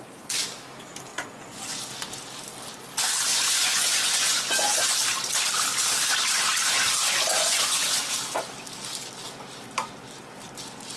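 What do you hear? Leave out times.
Kitchen tap water running into a sink in two spells.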